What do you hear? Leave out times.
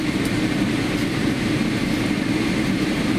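Steady cabin noise inside a Boeing 777-300ER rolling out along the runway after landing: a deep, even rumble of the GE90 engines and the wheels on the runway, with a faint steady whine above it.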